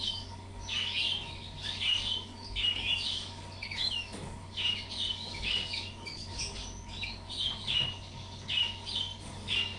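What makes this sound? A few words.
songbird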